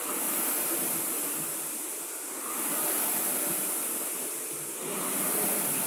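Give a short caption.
Air rowing machine's fan flywheel whooshing with each pull.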